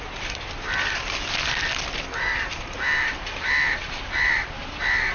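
A crow cawing over and over: a steady series of short, evenly spaced caws, about one and a half a second, starting about half a second in.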